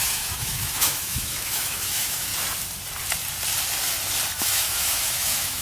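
Dry, cut rice straw rustling and crackling as it is gathered and pressed into a bundle by hand, with many small crackles throughout.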